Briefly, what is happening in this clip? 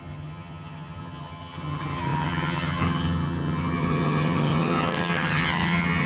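A motor vehicle passing by.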